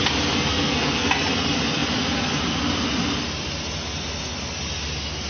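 Steady workshop noise: a hiss over a low mechanical hum, both easing down about three seconds in.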